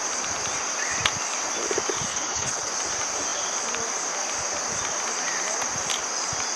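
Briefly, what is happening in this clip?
Steady high-pitched drone of insects, with a few faint bird chirps scattered through it.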